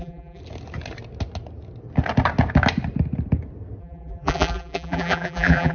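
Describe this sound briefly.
Hollow plastic toy fruits clicking and clattering against each other and a plastic sorting tray as a hand rummages through the pile and drops them into the compartments, in irregular flurries of clicks with a couple of short lulls.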